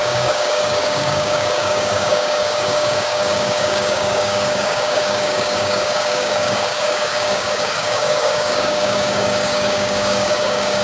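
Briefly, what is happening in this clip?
Steady hissing noise with a constant mid-pitched hum, unchanging throughout, with no distinct events.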